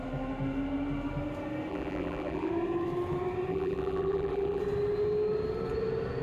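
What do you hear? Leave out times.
Y500-series electric train accelerating: the traction motors' inverter whine climbs steadily in pitch, several tones rising together, over the constant rumble of wheels on rail, heard from the gangway between cars.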